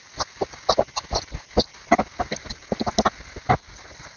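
Fresh spinach leaves dropped into a frying pan of tomato-sauced tofu and pressed down by hand and with a wooden spatula: irregular rustling and light crackles, with one sharper knock near the end.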